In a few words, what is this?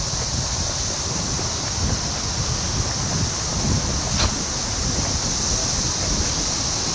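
wind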